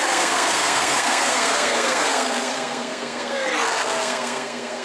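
A pack of NASCAR race trucks passing at speed, their V8 engines loud, with the pitch falling as they go by. A second group follows with another falling pitch about four seconds in.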